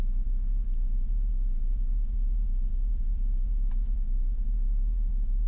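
Steady low drone of the BMW 730d's 3.0-litre straight-six diesel idling, heard inside the cabin, with one faint click about three and a half seconds in from the iDrive controller being worked.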